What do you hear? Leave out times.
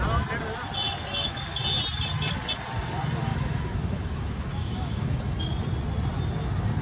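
Busy street traffic.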